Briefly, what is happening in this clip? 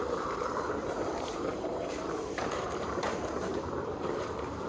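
Self-serve car wash foam brush scrubbing a soapy car body: a steady rough swishing of bristles and soapy water on the paint, with a few sharp knocks.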